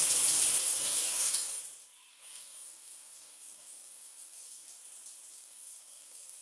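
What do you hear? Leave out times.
Shower turned on.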